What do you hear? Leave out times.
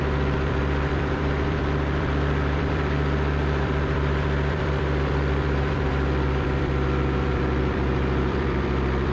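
Paramotor engine and propeller running steadily at an even throttle, the pitch wavering slightly now and then.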